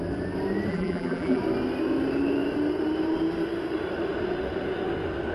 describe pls
Sound effects > Vehicles
Tram00045349TramDeparting
Tram departing from a nearby stop. Recorded during the winter in an urban environment. Recorded at Tampere, Hervanta. The recording was done using the Rode VideoMic.